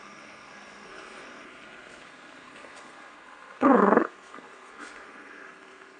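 A domestic cat, angry at being kept indoors, lets out one short, loud cry about three and a half seconds in.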